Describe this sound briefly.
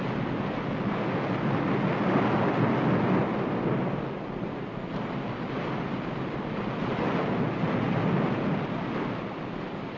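Ocean surf.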